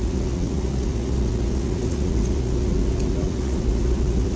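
Steady low background hum with a faint steady tone, and a few faint light clicks scattered through it.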